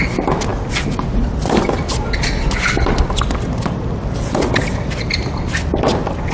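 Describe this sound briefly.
A tennis ball knocking sharply on a hard court and off racket strings, about eight knocks at irregular intervals.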